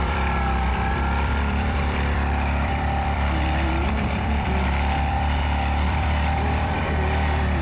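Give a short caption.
Walk-behind two-wheel tractor engine running steadily under load as it pulls a plough through the soil.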